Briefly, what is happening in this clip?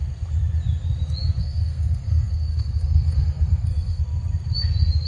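Outdoor forest ambience: a steady low rumble.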